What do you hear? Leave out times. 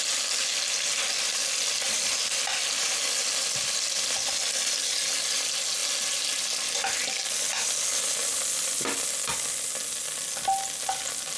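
Chicken thighs sizzling steadily as they sear in hot oil in an enamelled cast-iron pot.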